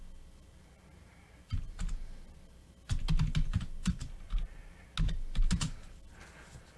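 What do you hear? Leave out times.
Computer keyboard being typed on in four short bursts of keystrokes, with pauses between them.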